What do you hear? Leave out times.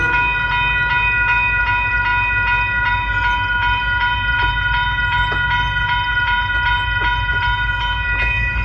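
Railroad grade crossing warning bell ringing without a break as a single steady pitched tone, over a low rumble.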